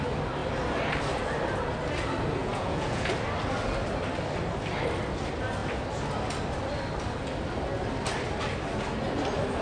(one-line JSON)
{"title": "neoscenes: Paddys IGA checkout counter", "latitude": "-33.88", "longitude": "151.20", "altitude": "7", "timezone": "Australia/NSW"}